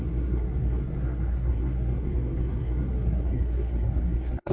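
Steady engine and road rumble inside a Mercedes-Benz truck cab at motorway speed, with a steady hum over it. Near the end the sound cuts out abruptly for an instant and comes back a little quieter.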